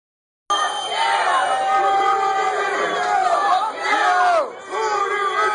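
Concert crowd cheering and shouting, many voices overlapping, starting about half a second in.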